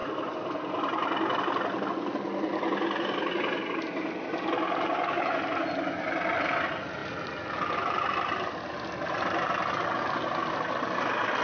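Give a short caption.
Model Class 37 diesel's recorded English Electric engine sound from a LokSound DCC sound decoder (Legomanbiffo Wensleydale sound file) through an EM2 speaker, running under power as the locomotive passes.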